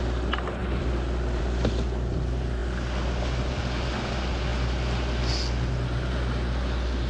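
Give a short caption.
Outboard motor running at steady trolling speed, with wind buffeting the microphone and water rushing past the hull.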